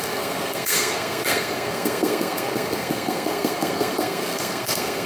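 A box of ground black pepper being shaken over a plate of flour. A sharp click about a second in, then a run of light, quick taps, several a second, as the pepper is shaken out.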